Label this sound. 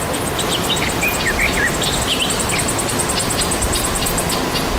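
insect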